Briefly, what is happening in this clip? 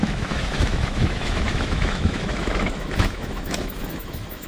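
Riding a Cube HPC SL bicycle, recorded on a GoPro Hero 10.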